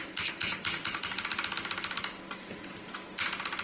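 Computer keyboard keys tapped in a quick run of clicks for about two seconds, then one more tap near the end.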